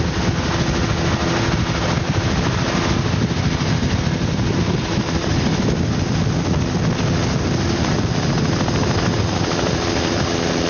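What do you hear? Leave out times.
Motorboat engine running steadily at speed, with wind and water noise over it.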